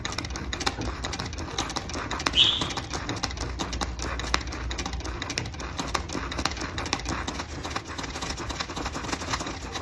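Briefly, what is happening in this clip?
Treadle sewing machine stitching free-motion, a steady run of rapid light clicks from the needle and mechanism as the hooped lace is guided by hand.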